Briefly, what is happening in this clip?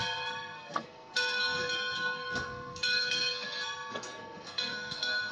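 1897 Baldwin steam locomotive hissing steam.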